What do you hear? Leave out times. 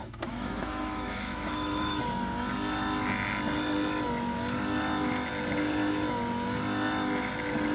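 Legxercise electric passive leg exerciser running at its higher speed.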